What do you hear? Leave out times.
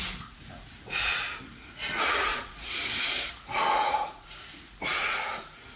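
A man breathing hard and forcefully from exertion, in time with the reps of a seated core exercise.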